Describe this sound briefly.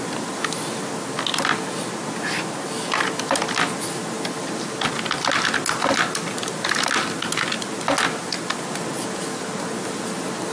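Computer keyboard typing: short, scattered bursts of key clicks with quiet gaps between them.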